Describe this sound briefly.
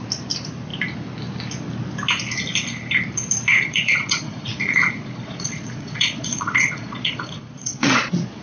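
Brewed coffee dripping from a Melitta ceramic pour-over dripper into a glass server.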